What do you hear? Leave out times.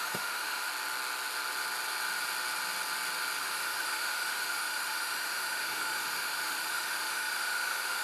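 South Bend 9A metal lathe running under cut, a steady whine with the tool bit cutting metal. For the first part it is an interrupted cut on square bar stock, the tool bit leaving and striking the work on each turn.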